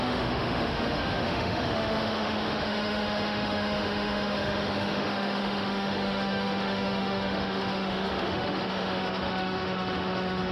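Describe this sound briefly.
Motorcycle riding at highway speed: heavy wind rush over the microphone mixed with the engine's note.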